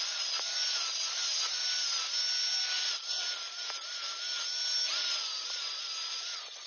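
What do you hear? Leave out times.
Electric angle grinder with a 40-grit sanding disc grinding the steel horn of an anvil. The motor whine wavers in pitch as the disc is pressed on and eased off.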